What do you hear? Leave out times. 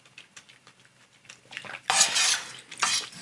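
Eating sounds over a pot of ramyeon: a wooden spoon knocking and scraping in the pot as rice is mixed into the broth.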